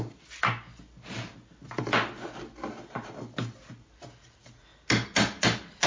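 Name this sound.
hammer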